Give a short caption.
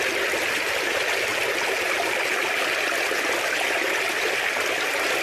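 Steady rushing of running water, like a stream, even and unbroken throughout.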